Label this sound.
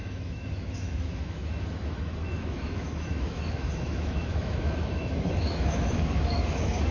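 freight train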